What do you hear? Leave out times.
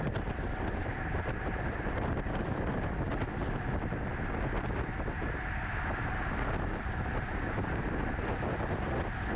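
Steady, loud wind rushing over the microphone of a camera on a racing bicycle at speed.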